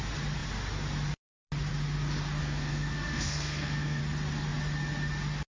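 Steady machinery hum from a plate-and-frame filter press installation at work: a constant low drone over a wash of noise. It cuts to silence briefly just under one and a half seconds in and again near the end.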